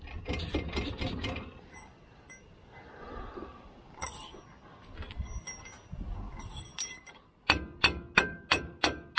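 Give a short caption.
Steel hydraulic cylinder rod being pushed and pulled out of its barrel by hand, with irregular metal knocks, clunks and scrapes.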